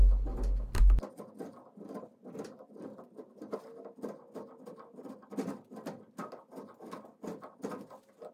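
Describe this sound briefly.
Hand chisel paring the edges of a wooden handle: a steady run of short, irregular scraping cuts as shavings come off the wood.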